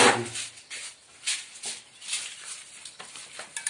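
A short, loud animal call lasting about a second at the start, followed by faint scattered clicks and rustling.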